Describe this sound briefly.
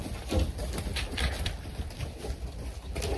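Zwartbles sheep hooves trotting and scuffing over straw-littered ground: a scatter of irregular soft thuds and clicks.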